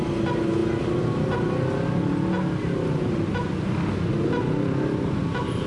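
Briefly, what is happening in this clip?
Road traffic at a railway level crossing: motorcycle and truck engines running and pulling away over the tracks.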